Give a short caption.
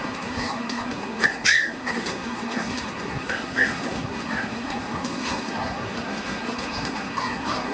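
Four-week-old standard poodle puppies whimpering and yipping: many short high-pitched squeaks.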